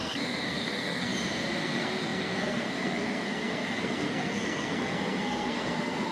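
London Underground S7 Stock train pulling out of the platform: steady running noise of wheels on rail with a held high tone, and a motor whine that rises slowly in pitch over the last couple of seconds as the train accelerates.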